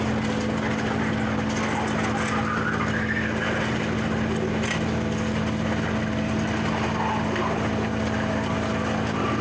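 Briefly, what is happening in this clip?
A tractor engine running steadily at a constant speed, with no change in pitch.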